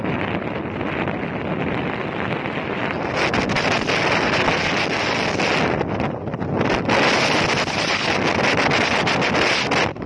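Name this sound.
wind noise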